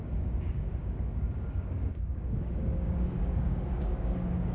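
Steady low rumble of a large car ferry under way, its engines and machinery droning through the hull. About one and a half seconds in, the sound opens out as the deck is reached, and a faint steady hum joins the rumble.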